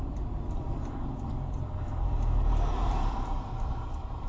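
Car cabin noise while slowing in traffic: a steady low engine and road rumble, with a louder swell of noise about two to three seconds in.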